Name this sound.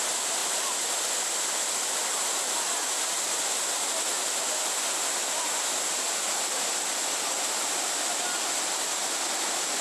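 waterfall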